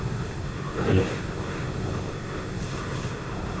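Triumph Bobber Black's 1200cc liquid-cooled parallel-twin engine running steadily, a low even hum with no revving. A short vocal sound from the rider comes about a second in, and speech starts at the very end.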